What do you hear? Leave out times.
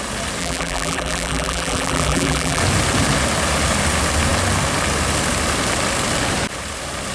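Splashing of a ground-level pedestrian fountain: water jets shooting up from the paving and falling back onto the wet pavement in a steady rush of spray.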